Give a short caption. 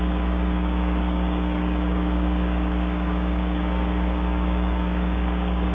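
Steady mains hum under a constant hiss, picked up by a security camera's built-in microphone.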